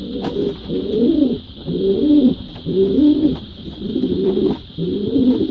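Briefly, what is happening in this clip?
American Show Racer pigeon cooing.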